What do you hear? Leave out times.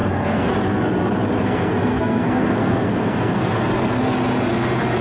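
A pack of tunnel-hull racing powerboats running flat out together, their engines making a loud, steady drone of many layered tones.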